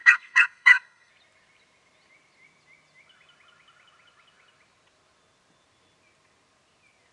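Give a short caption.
Turkey calling in hen-style clucks and yelps.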